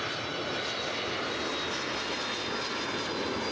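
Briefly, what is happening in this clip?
Boeing 767-300 freighter's twin jet engines on final approach, with a high fan whine over the engine noise.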